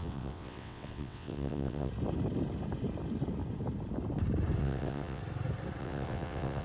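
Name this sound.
vehicle engine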